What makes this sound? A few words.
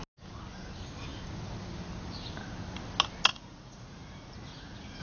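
spork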